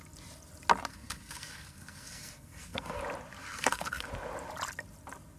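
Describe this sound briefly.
Charcoal sand cement block crumbled by hand over a tub of water: grit and small pieces break off with sharp crunches and drop into the water in scattered splashes and patters.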